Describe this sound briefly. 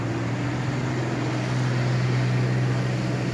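Steady hum of a running engine over a broad noisy rush, the site's own recorded sound.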